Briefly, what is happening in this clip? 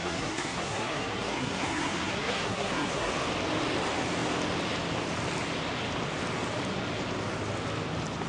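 Steady hiss of rain with street traffic.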